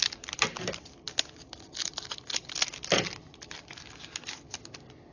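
Foil booster-pack wrapper crinkling and rustling as it is handled, a run of quick crackles through the first three seconds with one louder snap about three seconds in, then only faint handling.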